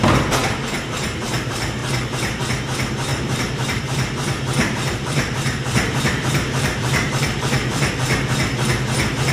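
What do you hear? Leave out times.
Massey power hammer running.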